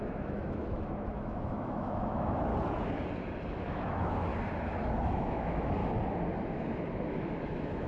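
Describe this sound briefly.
Wind rushing over the microphone while riding along a road, with passing vehicles swelling past again and again.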